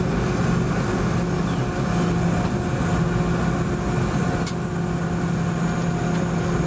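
Boeing 717-200's rear-mounted Rolls-Royce BR715 turbofan engines running at taxi power, heard from inside the cabin as a steady drone and hum. A single brief tick sounds about four seconds in.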